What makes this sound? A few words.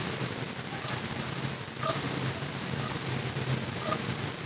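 clock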